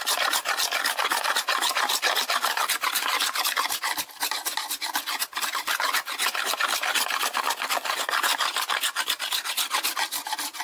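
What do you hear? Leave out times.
A No. 3 hand smoothing plane set for a very shallow cut, scrubbing over a glued-up hardwood cutting board to bring all the strips to the same height: quick rasping strokes one after another.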